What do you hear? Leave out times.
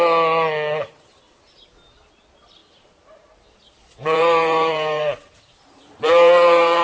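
Sheep bleating.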